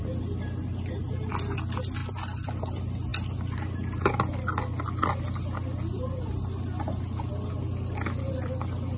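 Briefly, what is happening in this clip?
An American Cocker Spaniel eating dry kibble from a bowl: irregular crunching and chewing with sharp clicks, over a steady low hum.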